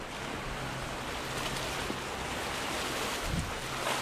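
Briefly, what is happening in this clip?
Outboard engines of a passing center-console catamaran running at cruising speed, a steady low hum under the wash of water and wind on the microphone.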